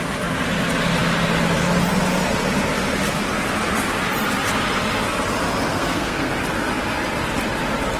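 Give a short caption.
A motor vehicle going by.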